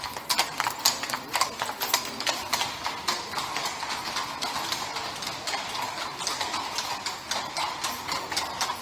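Horse-drawn carriage on a paved street: shod hooves clip-clopping at a walk, a steady run of sharp strikes on stone over the low rumble of the carriage.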